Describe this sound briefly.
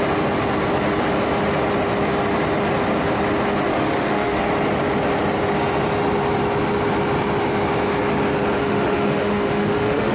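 Cat 350L excavator's diesel engine and hydraulics running steadily under load, a constant hum with a steady whine, lifting the back end of a heavy bridge girder.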